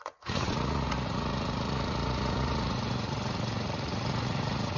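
Honda GX35 four-stroke brushcutter engine starting about half a second in, then running steadily. It now runs on a newly fitted ignition coil.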